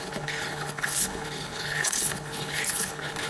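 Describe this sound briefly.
Graphite pencil shading on paper.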